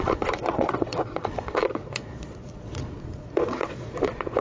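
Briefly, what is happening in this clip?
Small rubber figural bag clips with plastic clasps being handled and stood up on a tabletop: scattered light taps, clicks and rattles of plastic.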